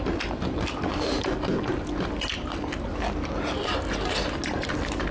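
Close-up eating sounds: a dense run of small wet clicks, smacks and scrapes as hands mix rice and chicken curry on steel plates and mouths chew.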